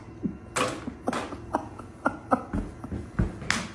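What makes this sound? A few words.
plastic bag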